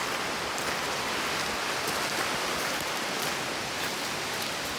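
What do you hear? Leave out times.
Steady rush of flowing creek water, with a few faint scattered clicks over it.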